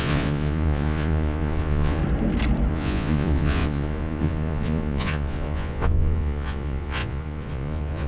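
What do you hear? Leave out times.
Bags being handled inside a car.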